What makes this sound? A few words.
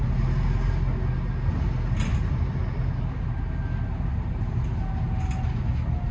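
bus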